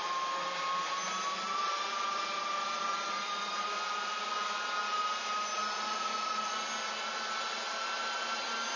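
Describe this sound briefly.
Electric ducted fans of a radio-controlled Airbus A380 model running with a loud, steady whining hiss, several whines at slightly different pitches.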